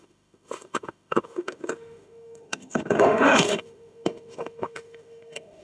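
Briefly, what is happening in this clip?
Clicks and scratches of a plastic skincare tub being handled close to the microphone.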